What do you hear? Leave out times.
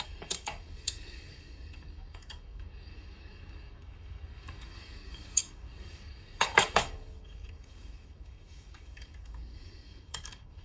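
Small metal parts clicking and clacking as they are handled at a steel bench vise: a galvanized wire thimble, a screw eye, the vise's sliding T-handle and pliers.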